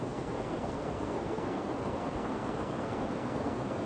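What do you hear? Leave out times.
Ski boat under way at steady speed: its engine hum under the rush of water and barefoot spray, with wind buffeting the microphone.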